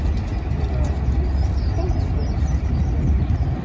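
Low, steady diesel rumble of an approaching Class 31 locomotive, with no sharp events.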